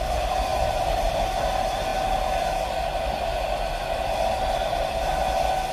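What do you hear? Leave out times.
Hair dryer running steadily on hot air with a fixed whine, warming the phone's double-sided adhesive tape to make it sticky again.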